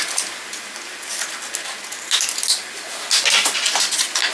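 Scissors snipping open a small plastic icing sachet, a few short sharp clicks, then the packet crinkling in the hands, loudest about three and a half seconds in.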